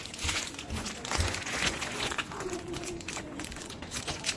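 Rustling, crinkling and scattered clicks from a handheld phone being moved and rubbed close to its microphone.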